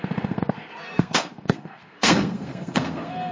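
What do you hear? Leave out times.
Machine guns firing short bursts of rapid shots, with several louder single shots among them.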